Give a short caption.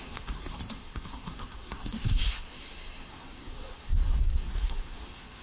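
Typing on a computer keyboard: a run of quick key clicks.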